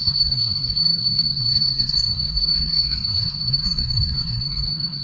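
Laser level receiver on a grade rod beeping rapidly in a high, steady pitch, signalling where the rotating laser's beam strikes it; the beeping turns quieter near the end. A low rumble lies underneath.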